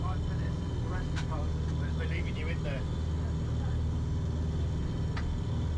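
A dive boat's inboard engine running steadily under way at nearly ten knots, heard inside the wheelhouse as a loud, even low drone.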